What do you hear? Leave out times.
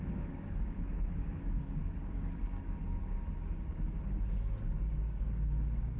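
Tram running along the rails at reduced sight speed: a steady low rumble of wheels on track.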